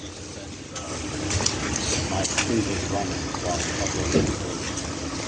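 A parked police cruiser's engine idling, a steady low rumble that grows louder about half a second in, with wind noise on the microphone.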